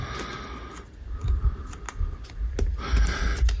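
Thin plastic card sleeve being handled and worked open by hand: faint crinkling with a few short, sharp clicks spread through.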